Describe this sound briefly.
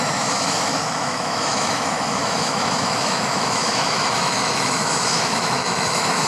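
Backpacking gas canister stove burning steadily, heating a stainless steel water bottle set on its pot supports.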